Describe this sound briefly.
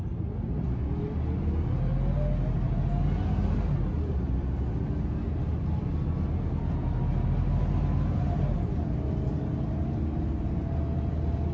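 Scania L94UB diesel bus, heard from inside the cabin, pulling away through its ZF automatic gearbox.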